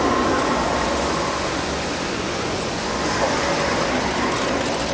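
Steady, even rushing noise, like running water or heavy traffic, with no clear speech.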